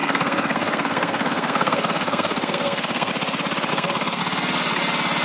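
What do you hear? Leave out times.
Walk-behind power tiller's single-cylinder diesel engine running steadily under load while it tills the soil.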